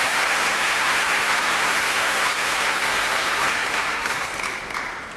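Large audience applauding, a dense steady clapping that dies away near the end.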